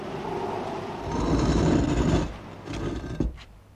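Heavy stone slab grinding and scraping as it is dragged over the mouth of a tomb, loudest about halfway through. A shorter scrape follows, ending in a sharp knock near the end.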